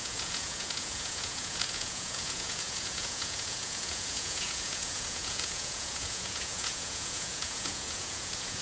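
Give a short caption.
Steady sizzling, frying sound from a toy cooking stove whose pot gives off mist.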